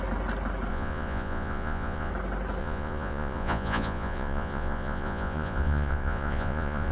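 A motor running steadily, with two sharp clicks a little under three and a half seconds in and some low thumps near the end.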